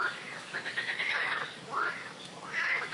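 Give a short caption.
Swamp ambience: a dense chorus of frogs croaking, many short calls overlapping one another and coming in bouts with brief lulls between.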